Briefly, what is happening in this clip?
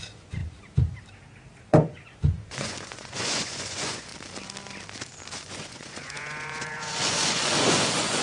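Explosive charges and firecrackers going off.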